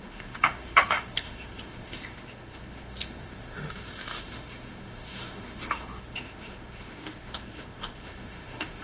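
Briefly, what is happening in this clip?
Chewing and biting into a crisp-fried birria taco.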